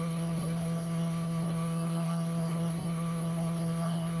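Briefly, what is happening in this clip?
Vdapavin 4500 PSI high-pressure air compressor running under load while filling a PCP airgun toward 4,500 PSI: a steady motor hum with a pumping knock.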